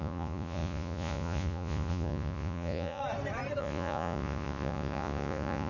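Low, steady rumble of a running motor vehicle, with people talking over it.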